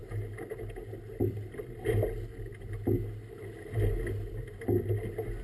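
Choppy water slapping against the hull of a small boat about once a second, over a steady low rumble.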